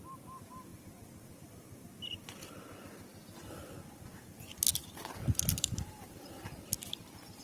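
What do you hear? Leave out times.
Fingers scraping and digging through dry, gravelly soil.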